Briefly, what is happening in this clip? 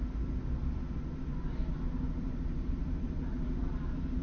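Diesel multiple-unit railcar of the Taiwan Railways DRC1000 series, its underfloor diesel engine running under power as the train pulls away from a stop and gathers speed. It is heard from inside the car as a steady low rumble.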